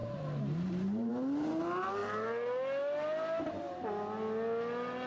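Two supercars, a Pagani Zonda's naturally aspirated V12 and a Porsche Carrera GT's naturally aspirated V10, launching hard from a standstill side by side. The engine note dips at the launch, then climbs steadily at full throttle through first gear, drops sharply at an upshift about three and a half seconds in, and climbs again.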